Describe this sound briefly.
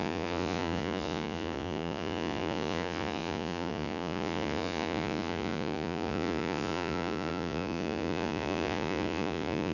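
New York City subway train pulling out of an underground station and running past. There is a steady rumble of wheels on rail, and for much of the time a high, steady squeal sits over it, shifting pitch a few times.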